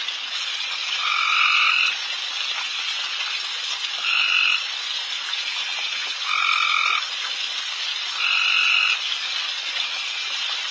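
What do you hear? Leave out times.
Loud frog chorus around a pond: a dense, steady din of calling.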